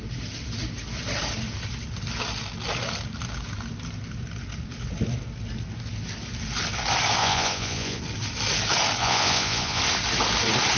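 Crinkling and rustling of wrapping material being handled, faint at first, then louder and more frequent from about six and a half seconds in.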